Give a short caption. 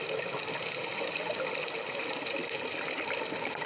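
Underwater sound of a scuba diver's regulator.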